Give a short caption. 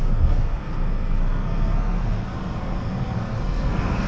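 Truck's diesel engine running at low speed, heard from inside the cab as a steady low rumble.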